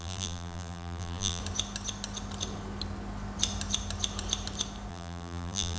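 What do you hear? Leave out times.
Barber's scissors snipping hair over a comb in quick runs, working scissor-over-comb to start a taper.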